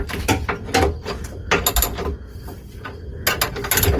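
Scattered metallic clicks and clinks of a 21 mm socket on an extension bar knocking against the chassis as it is worked up onto the rear shock's upper mounting bolt. The clicks come in small irregular clusters, not a steady ratchet rhythm.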